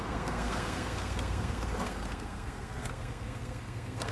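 A steady low vehicle rumble, with a few faint clicks.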